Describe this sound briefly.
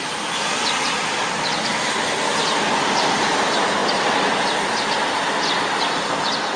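Steady outdoor background noise.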